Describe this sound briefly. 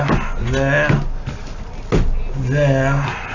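A man's voice talking in short phrases, broken by sharp knocks and taps as sealed trading card boxes are handled and set down on the table.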